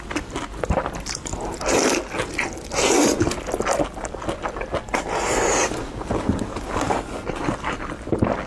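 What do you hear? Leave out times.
Close-miked eating: crunchy bites into a sesame-crusted flatbread and a run of crisp chewing sounds, alongside mouthfuls of wide noodles.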